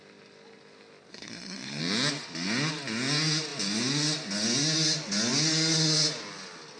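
Yamaha YZ250 two-stroke dirt bike engine, faint at first, then revving hard in about five rising and falling surges as the bike drifts across the dirt, fading away near the end.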